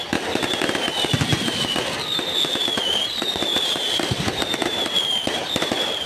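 Fireworks display: a dense, continuous crackle of bangs and pops, with a string of high whistles from whistling shells, each falling slightly in pitch, following one after another.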